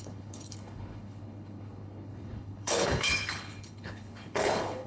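Two sharp clinks of kitchen crockery being knocked or set down, about a second and a half apart. The first rings briefly.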